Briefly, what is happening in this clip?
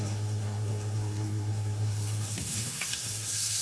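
Beans in tomato sauce sizzling in a frying pan while a wooden spatula stirs and scrapes the pan, with a steady low hum underneath.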